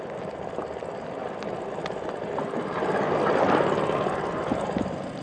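Ski jumper's skis running down the in-run track: a rushing hiss that swells to its loudest about three and a half seconds in and then fades as he passes.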